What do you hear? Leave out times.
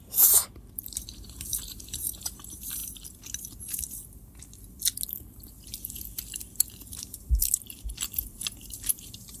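Mouth sounds of eating: chewing a mouthful of spaghetti carbonara.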